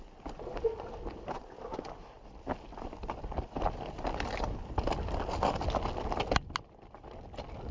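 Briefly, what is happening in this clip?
Mountain bike riding over a rough, rocky trail: tyres crunching over stones and the bike rattling, with a steady rumble and a stream of small knocks, and a couple of sharper knocks late on.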